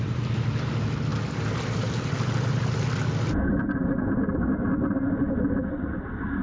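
A steady hiss over a low hum, then, after a sudden change a little over halfway through, an underwater stick-welding arc heard through the camera housing: muffled, bass-heavy steady noise with faint crackles.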